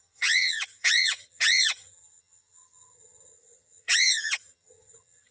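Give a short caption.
Piping crow (Sulawesi 'gagak sule') giving harsh, loud calls: three in quick succession.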